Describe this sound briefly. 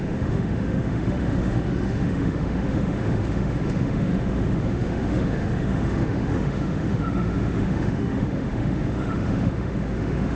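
Steady in-flight cabin noise of a Boeing 787-10 airliner during descent: a low, even rush of airflow and engine noise heard from inside the cabin by the window.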